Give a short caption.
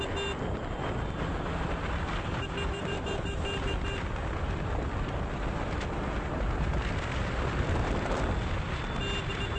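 Bajaj Pulsar RS200 motorcycle riding on the road, its single-cylinder engine running under wind rush over the microphone.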